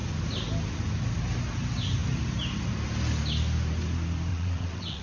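A low, steady rumble that swells about three seconds in and eases near the end, with a small bird chirping over it: short, high, falling chirps about once a second.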